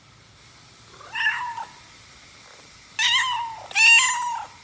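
Domestic cat meowing: one meow about a second in, then three more in quick succession near the end, the last the loudest.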